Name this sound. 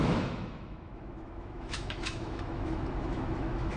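shotgun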